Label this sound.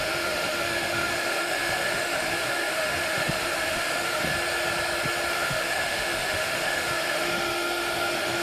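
hot-air blower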